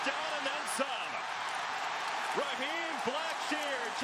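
Large stadium crowd cheering as a steady wash of noise, with individual voices shouting above it.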